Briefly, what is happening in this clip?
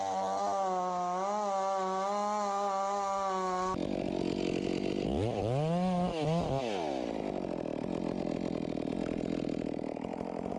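Two-stroke chainsaw running hard and cutting into a tree trunk. It revs up and falls back sharply a few times, with a long steady stretch under load in between.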